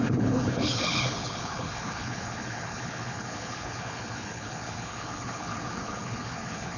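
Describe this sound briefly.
Bathroom sink tap running steadily while water is splashed onto a face by hand.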